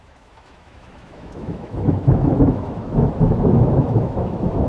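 Rolling thunder with rain: a low, crackling rumble that swells in over the first two seconds and keeps rolling.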